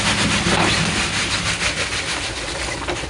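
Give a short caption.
Perlite pouring from a bag into an empty plastic storage tub: a faint, steady granular hiss.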